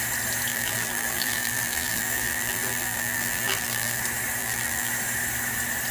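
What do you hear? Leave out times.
Tap water running steadily into a stainless-steel sink and splashing over a bundle of hair extensions as it is rinsed, with faint scattered splashes and drips.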